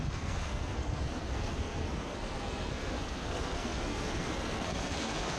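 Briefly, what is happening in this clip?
Whitewater rapids rushing loudly around a kayak, mixed with wind buffeting the camera microphone.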